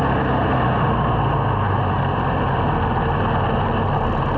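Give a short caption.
Small motorcycle riding in traffic: its engine runs at a steady pace under a continuous rush of riding noise.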